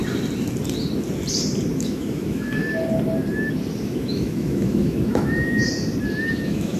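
Wild birds calling: short whistled notes repeated every second or so, with scattered higher chirps, over a steady low rumble of background noise. Two faint clicks come in the second half.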